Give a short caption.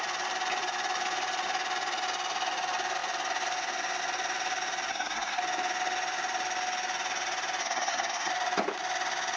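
AndyMark DC gearmotor running steadily, driving a roller chain and a toothed timing belt over plywood pulleys: a steady whine over a busy mechanical noise. A few sharp knocks break in.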